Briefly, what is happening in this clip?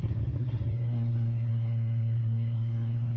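Oldsmobile 455 big-block V8 with long-tube headers and a 3-inch full exhaust, running steadily at low road speed, heard from inside the car.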